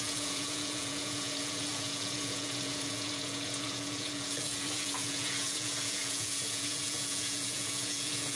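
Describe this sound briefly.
Meat rolls in tomato gravy sizzling and bubbling in a steel pot.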